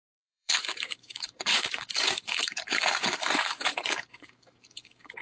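Foil wrapper of a baseball card pack being torn open and crinkled: a dense crackling starting about half a second in and lasting about three and a half seconds.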